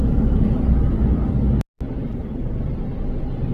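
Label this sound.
military aircraft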